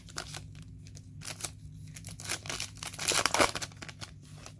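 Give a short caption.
Foil wrapper of a 2020 Bowman baseball card pack being torn open and crinkled by hand, in irregular bursts of crackling.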